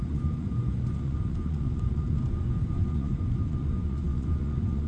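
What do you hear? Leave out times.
Cabin noise of a Boeing 777-300ER on approach, heard from a window seat over the wing: a steady low rumble of its GE90 engines and airflow, with a thin steady high tone above it.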